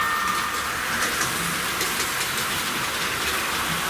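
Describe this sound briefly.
Model electric locomotive of the SNCF BB 16000 class running on track: a steady high motor whine with light clicking from the wheels.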